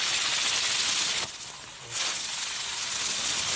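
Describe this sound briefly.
Small novelty ground firework hissing as it sprays sparks.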